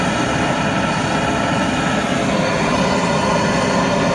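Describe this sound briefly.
Gas brazing torch flame burning steadily with a loud, even hiss while heating a copper capillary tube joint on a fridge filter drier.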